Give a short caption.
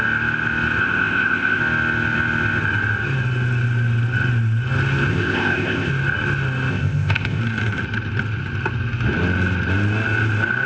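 Trophylite off-road race truck's engine running hard at speed.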